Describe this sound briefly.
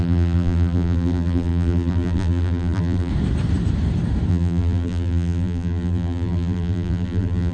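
Norfolk Southern mixed freight train rolling past close by.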